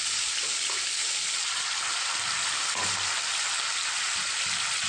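Spice masala paste sizzling steadily in mustard oil in a non-stick kadai, with a few soft scrapes of a wooden spatula stirring it. The masala is being cooked down until the oil separates.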